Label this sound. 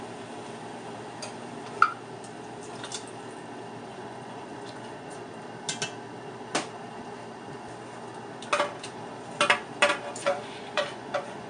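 utensils on pot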